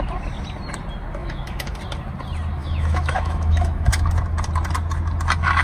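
Irregular small clicks and ticks of a screwdriver working the screws of an American gas meter's module cover, with a denser run of plastic clicks near the end as the cover is lifted off. A steady low hum runs underneath.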